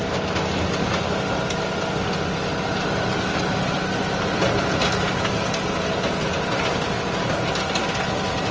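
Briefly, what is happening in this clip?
Tractor-driven FAE STCL/DT stone crusher working: the engine and the PTO-driven crushing rotor run steadily, with frequent sharp cracks and knocks as stones are struck and broken.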